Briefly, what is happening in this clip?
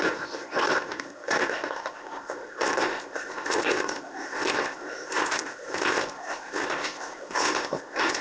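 Close-up chewing of a mouthful of packed cornstarch chunks.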